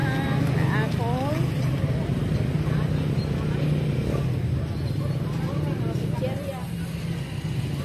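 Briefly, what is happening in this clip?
An engine running steadily with a low hum, under scattered voices talking.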